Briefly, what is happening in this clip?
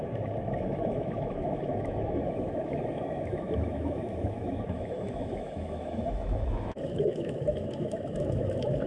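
Muffled underwater water noise heard through a dive camera's housing.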